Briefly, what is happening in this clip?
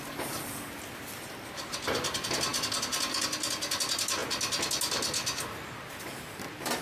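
Steel studs being threaded and tightened into a steel bench frame: metallic clicks, scrapes and handling knocks, with two runs of rapid, evenly spaced clicking as the studs are turned.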